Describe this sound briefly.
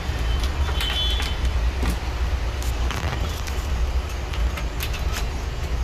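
Cables being plugged into the back of a desktop PC tower: scattered clicks and knocks of plugs seating and the metal case being handled, over a steady low rumble.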